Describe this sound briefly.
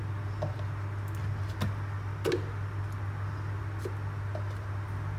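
Tomato pieces dropping into a plastic blender jar onto chopped greens, making a few soft knocks.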